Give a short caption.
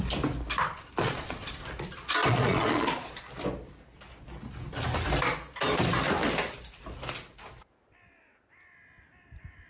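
Rotten wood being scraped and pried off an old timber ceiling beam with a hand tool, in loud, rough, irregular strokes.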